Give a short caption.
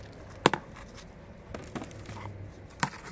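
Hands digging through loose potting soil and pulling potato plants, giving a rustling, crackling sound. Several sharp knocks break in.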